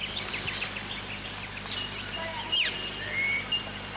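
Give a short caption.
Several birds calling: scattered short chirps and quick rising and falling whistles, over a faint steady low hum.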